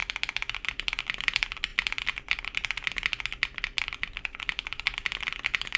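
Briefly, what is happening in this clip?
Typing on a Salvation custom mechanical keyboard (lubed, filmed RAED switches, FR4 plate, GMK keycaps), a stream of keystroke clacks in runs with short pauses.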